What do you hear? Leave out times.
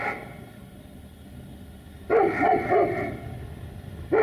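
A dog barking in three runs of three quick barks.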